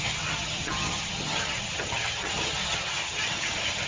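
Ground chilli paste sizzling in oil in a metal wok while a wooden spatula stirs and scrapes through it, with a couple of light knocks. The paste is being fried until the oil separates from it.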